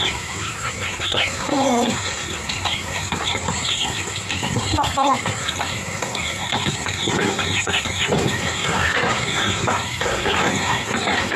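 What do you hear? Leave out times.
Domestic chickens roosting at night.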